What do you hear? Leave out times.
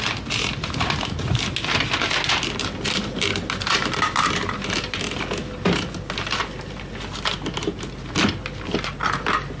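Manual typewriter being typed on: keys striking in irregular clacks, some singly and some in quick runs.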